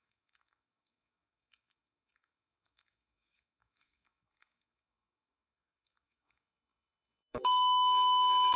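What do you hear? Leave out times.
A tabby cat chewing turkey slices: faint, scattered clicks of biting and chewing.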